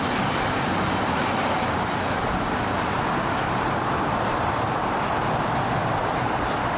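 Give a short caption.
Jet airliner engines, a steady loud rush.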